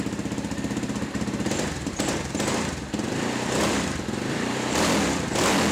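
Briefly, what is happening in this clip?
Polaris Outlaw 525 ATV's single-cylinder four-stroke engine idling through Pure Polaris dual slip-on exhausts with the quiet cores fitted.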